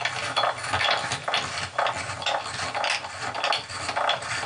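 Metal tubular tool turned by hand in a Moen tub faucet's valve body, driving the plastic cartridge retainer down the fine copper threads: a run of short metallic clinks and scrapes, about two a second.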